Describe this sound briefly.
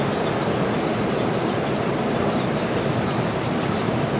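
Small birds chirping in quick short calls over a steady rush of water.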